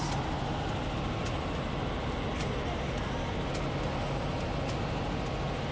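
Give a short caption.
Light helicopter in flight heard from inside the cabin: steady, loud engine and rotor noise with a constant low hum under a wash of wind and airframe noise.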